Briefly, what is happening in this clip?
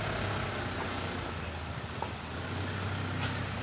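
Steady rumble of a motor vehicle's engine.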